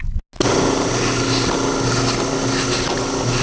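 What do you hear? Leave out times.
Light clicks and taps of small tools being handled on a wooden bench.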